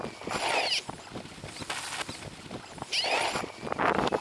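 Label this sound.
footsteps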